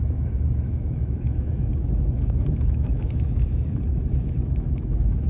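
Steady low rumble of a plow-equipped pickup truck driving on a snow-packed road, engine and tyre noise heard from inside the cab.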